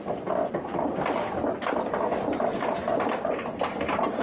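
Scattered sharp clicks of pool balls striking each other at many tables, over a steady murmur of voices.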